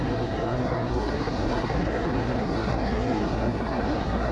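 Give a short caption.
Helicopter flying overhead.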